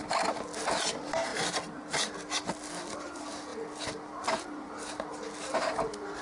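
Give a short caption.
Paintbrush dabbing and rubbing acrylic paint onto a plastic bottle vase and its base: irregular scratchy taps and strokes, with a faint steady hum underneath.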